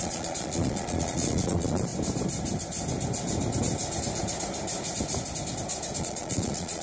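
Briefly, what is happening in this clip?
CP Rail 1608 diesel locomotive idling steadily while the turntable it sits on is turned.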